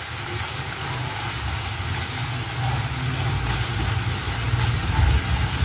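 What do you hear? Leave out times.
Chopped tomato and onion frying in oil in a pan, sizzling steadily.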